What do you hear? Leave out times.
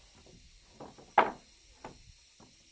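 Loose wooden floorboards knocking and clattering as they are set down and shifted on the floor joists: irregular knocks.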